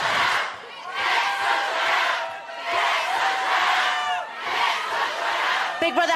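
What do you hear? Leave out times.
Large crowd shouting.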